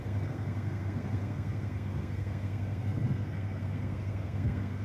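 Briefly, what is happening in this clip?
Boat engine running steadily: an even low drone with a broad hiss over it.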